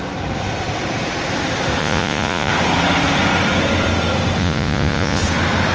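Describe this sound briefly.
Class 156 Sprinter diesel multiple unit 156401 pulling away under power and passing close by.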